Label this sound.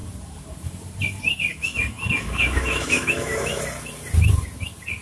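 bulbul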